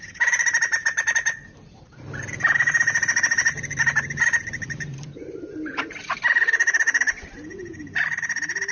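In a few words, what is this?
laughingthrush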